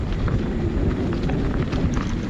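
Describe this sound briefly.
Wind buffeting the microphone over the rolling rumble and rattle of a mountain bike riding down a dirt singletrack, with a few sharp knocks in the later part.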